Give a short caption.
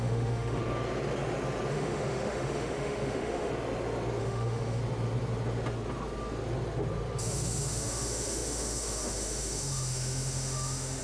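Caterpillar crawler dozer's diesel engine running steadily under load as its steel tracks crawl up onto a lowboy trailer deck, the engine note swelling and easing several times.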